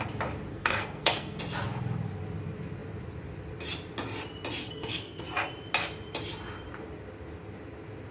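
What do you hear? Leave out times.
Steel spatula scraping and knocking against a kadai while stirring a tomato and onion chutney mixture, in several bursts of clicks and scrapes with short pauses between.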